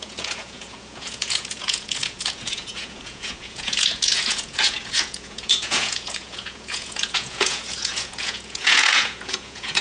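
Plastic packaging crinkling and small plastic clicks and knocks as the fish finder's mount is unwrapped and handled, in irregular bursts, with a louder rustle about nine seconds in.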